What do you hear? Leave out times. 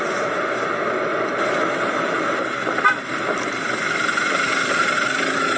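Steady noise of freeway traffic.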